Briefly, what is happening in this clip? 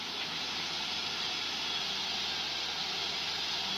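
Wheeled excavator's diesel engine working under load, running steadily as it digs and swings, with a few brief knocks and clanks of the bucket and soil.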